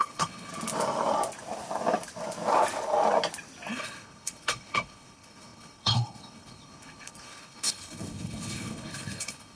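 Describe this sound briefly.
Open wood fire burning under a blackened pot of water, with scattered sharp clicks and knocks from the fire and the sticks being handled.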